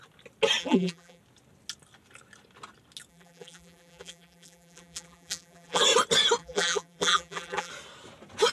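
A woman coughing while eating: one short cough about half a second in, faint chewing clicks, then a harder run of repeated coughs in the last few seconds. The coughing follows bites of extra-spicy fried chicken and comes from its heat.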